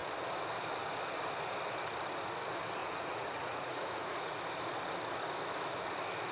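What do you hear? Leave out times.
Night chorus of frogs and insects.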